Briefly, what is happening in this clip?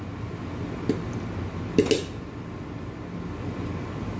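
Popcorn popping in a lidded saucepan: three scattered sharp pops.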